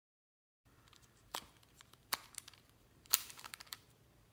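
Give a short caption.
Sharp hard-plastic clicks and snaps as the black latches of a small red Hello Kitty plastic case are unclipped and the case is pried open: about six clicks.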